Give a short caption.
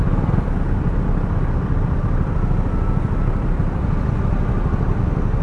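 Motorcycle on the move in traffic: engine running under a steady rush of wind and road noise.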